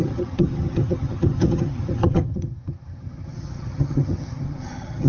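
Irregular clicks, knocks and low rumbling handling noise from hands working at a Jeep's plastic under-hood fuse and relay box, busiest in the first couple of seconds, with a short lull and then a louder knock near the end.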